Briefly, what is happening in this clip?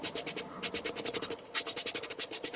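Small wooden parts being hand-sanded with a flat sanding stick.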